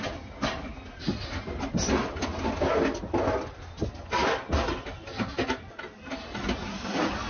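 Screwdriver scraping and clicking against a cast aluminium gas burner ring and the stainless steel stove top, in irregular short knocks and scrapes.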